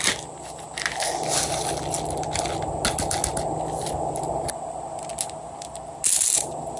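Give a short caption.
Hands handling plastic and vinyl toys and containers: irregular crinkling, crackling and clicking, with a few sharper, louder crackles, over a faint steady hum.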